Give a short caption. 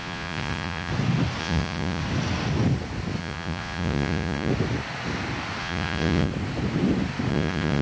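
Wind buffeting the camcorder's microphone.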